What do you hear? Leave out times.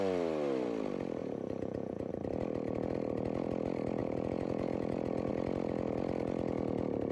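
McCulloch Pro Mac 610 two-stroke chainsaw running on its first start.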